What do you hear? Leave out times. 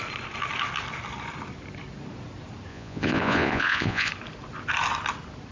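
Dry cat kibble poured from a plastic scoop into ceramic bowls, the hard pellets rattling and clinking against the bowl in several short pours with sharp clicks between them.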